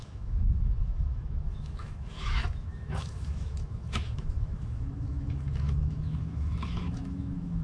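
Fillet knife slicing and scraping through a sheepshead fillet on a cleaning table: short crunchy scrapes and a few sharp clicks, over a low steady rumble, with a faint low hum starting about halfway through.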